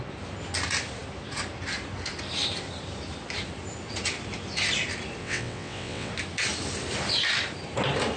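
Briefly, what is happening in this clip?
Scattered clicks and scrapes.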